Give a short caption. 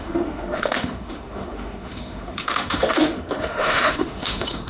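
Close-miked eating of spicy instant noodles.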